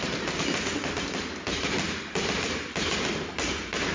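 Boxing gloves hitting a heavy punch bag, a run of repeated thuds with sharp starts.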